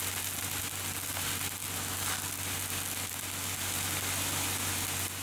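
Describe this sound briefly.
Thin disc of yeasted flour-and-semolina dough frying in hot oil on a flat pan, a steady sizzling hiss with fine crackles.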